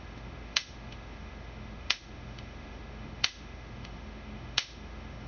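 American Farmworks 120-mile 6.7-joule electric fence charger firing its output pulses as sparks across a small gap between a hammer and the terminal: four sharp snaps, evenly spaced about 1.3 seconds apart. The strong, hard-hitting pulses show the repaired unit working.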